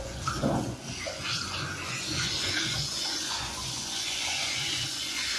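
Water running from a handheld shower head, spraying steadily over a wet cat's fur in a bathtub.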